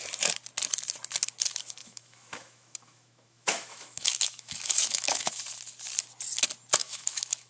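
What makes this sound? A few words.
plastic wrapper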